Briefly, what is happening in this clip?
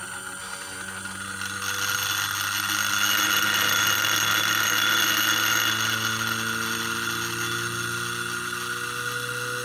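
Stepper motor with a 2.5-inch pulley running a slow speed ramp with no active damping.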